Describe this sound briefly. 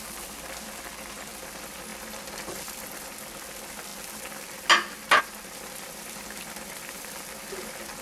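Egg-battered fish fillets braising in broth in a pan, the sauce bubbling and sizzling steadily. A few sharp knocks and scrapes of a cooking utensil against the pan.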